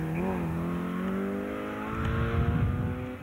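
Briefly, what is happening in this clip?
Modified Group H slalom car's engine revving hard through the course.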